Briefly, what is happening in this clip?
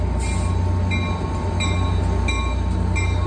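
Caltrain F40PH diesel locomotives idling with a steady, heavy low drone.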